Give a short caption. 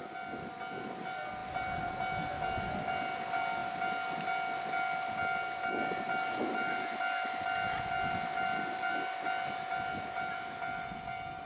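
Japanese level-crossing warning bell ringing in continuous, evenly repeated dings.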